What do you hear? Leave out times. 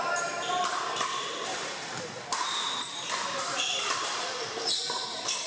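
Pickleball paddles hitting a plastic ball again and again at an irregular pace during rallies, in a large gym hall, over the chatter of players' voices.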